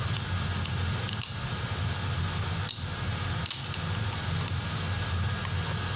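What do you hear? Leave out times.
Small Phillips screwdriver working the screws that hold a laptop's graphics card, giving scattered light metallic clicks and ticks, over a steady low mechanical hum like a fan.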